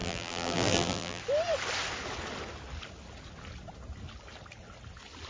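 Surf washing in over the sand at the water's edge, a rushing hiss that swells in the first couple of seconds and then eases to a lower wash. A brief vocal sound comes about one and a half seconds in.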